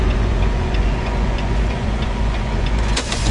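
Semi truck's diesel engine idling in the cab, with the turn-signal relay ticking steadily, about three ticks a second. Near the end a sharp click is followed by a loud hiss of air from the truck's air brake system.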